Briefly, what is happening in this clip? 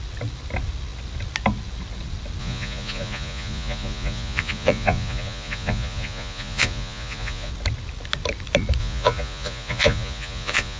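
Low rumble of storm wind on the microphone, with scattered sharp ticks and taps at irregular intervals, a dozen or so.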